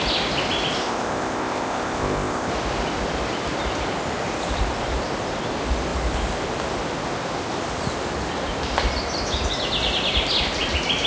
Forest atmosphere with birds in the background
This sound recording i made during a little walk in the forest
ambiance, ambient, Forest